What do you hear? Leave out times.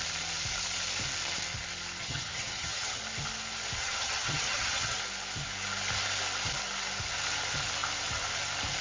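Ginger-garlic paste sizzling and crackling in hot oil in a karahi, a steady spattering hiss as the paste is fried off to lose its raw smell.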